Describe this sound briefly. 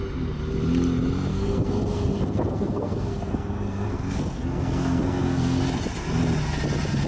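Toyota pickup's 22RE four-cylinder engine pulling at crawling speed, its note rising and falling over a rushing noise.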